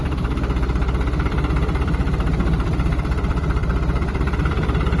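New Holland 3630 tractor's diesel engine running steadily, its firing pulses heard as a fast, even beat.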